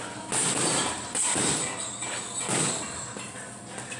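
Gloved punches landing on a chain-hung Ringside teardrop heavy bag: two quick pairs of punches in the first second and a half, then a single punch a little later.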